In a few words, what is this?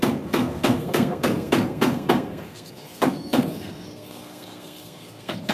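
knocking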